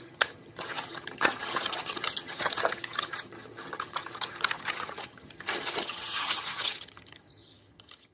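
Plastic cable bags and paper manuals crinkling and rustling as motherboard accessories are picked up and stacked by hand on a table, with scattered light clicks and knocks; the handling stops near the end.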